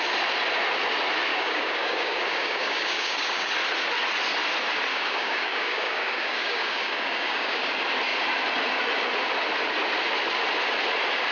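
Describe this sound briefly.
Freight train cars, covered hoppers and tank cars, rolling past close by: a steady loud noise of steel wheels running on the rails.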